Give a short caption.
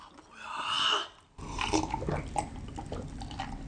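Iced cola being drunk from a tall glass close to the microphone: liquid and gulping sounds.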